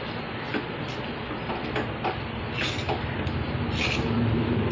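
Metal spoon stirring and scraping a stiff, crumbly semolina and rice-flour dough in a metal pan, with scattered light clicks where the spoon knocks the pan.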